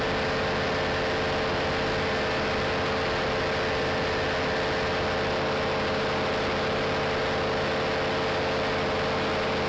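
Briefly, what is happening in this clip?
Engine of a small aircraft running steadily at close range, very loud, its pitch sinking slightly over the stretch.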